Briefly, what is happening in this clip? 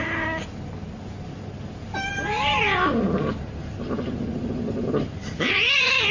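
Cats meowing during play-wrestling, about seven separate calls. Some are drawn out and fall in pitch.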